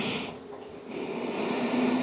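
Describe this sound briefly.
A person breathing slowly and deeply through the nose.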